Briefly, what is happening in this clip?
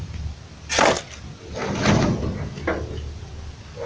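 Cut tree branches being thrown onto a stacked pile: rustling and scraping of wood.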